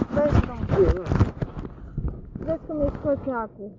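People talking in Romanian over a few sharp knocks in the first second and a half.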